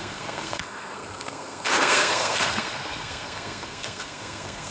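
Firecrackers going off: a sharp crack about a second in, a short rushing burst of noise a second later, and another sharp crack about four seconds in.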